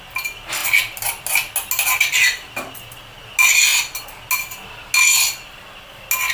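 A metal spoon scraping and clinking against a steel bowl of pounded green chili paste. It comes as a series of short, irregular strokes, each with a brief metallic ring.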